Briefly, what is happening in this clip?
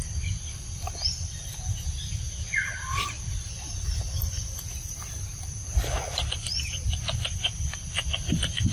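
Steady high buzzing of insects, with a steady low rumble underneath.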